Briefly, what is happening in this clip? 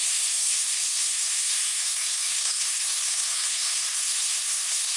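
Strip of scored pork belly sizzling steadily as it fries in its own rendered fat in a frying pan.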